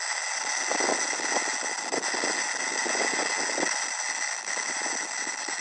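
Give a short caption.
Steady hiss with several thin whining tones from the FPV monitor's receiver audio.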